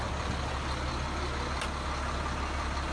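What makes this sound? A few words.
truck engine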